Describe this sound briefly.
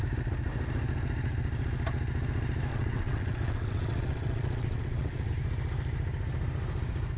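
Motorcycle engine running steadily.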